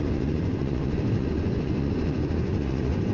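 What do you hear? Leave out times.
Helicopter in flight, its rotor and engine running with a loud, steady noise that is heaviest in the low range.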